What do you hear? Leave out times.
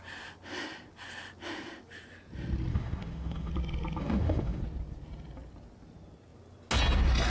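Horror-film soundtrack.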